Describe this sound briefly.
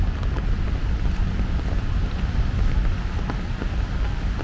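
Steady rain falling: a continuous hiss dotted with many sharp drop ticks, over a steady low rumble.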